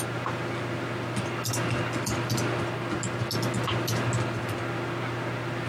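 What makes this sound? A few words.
twigs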